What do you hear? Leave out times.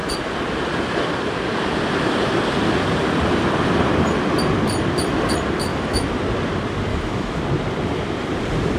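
Sea surf washing and breaking on a rocky shore, with wind blowing on the microphone.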